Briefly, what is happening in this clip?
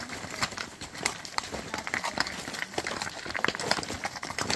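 Horses walking on a rocky trail: hooves clopping irregularly on loose stones, a dense run of knocks from several animals at once.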